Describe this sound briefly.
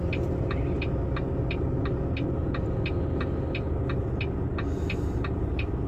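Semi-truck diesel engine idling, heard inside the cab as a steady low rumble.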